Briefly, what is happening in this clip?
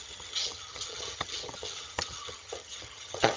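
Irregular knocks, clicks and rustles from a handheld camera being moved and set down.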